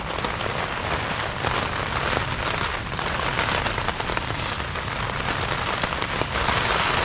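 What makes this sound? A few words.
rain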